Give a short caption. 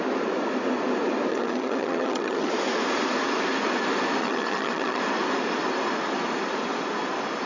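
Electric passenger train running past along the platform, a steady rushing rumble of wheels on rail.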